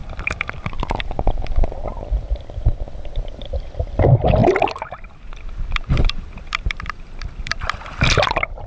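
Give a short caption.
Water splashing and gurgling around a hand-held action camera as it dips in and out of the water, with irregular sharp splashes and stretches of muffled underwater noise.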